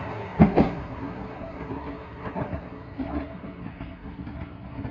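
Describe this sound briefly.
Hiroshima Electric Railway 3800-series tram pulling away from a stop.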